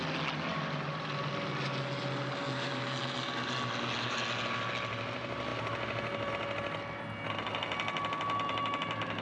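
P-51 Mustang's Merlin V-12 engine droning overhead, its pitch slowly falling as it passes and moves away. About 7.3 seconds in, a closer Mustang's engine takes over with a fast, even pulsing from its exhaust.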